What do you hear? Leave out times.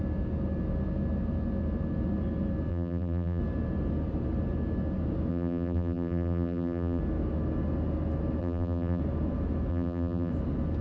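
Jet airliner cabin noise heard from a window seat while climbing after takeoff: a steady deep rumble of the under-wing turbofan engines and airflow, with a few faint steady whining tones over it.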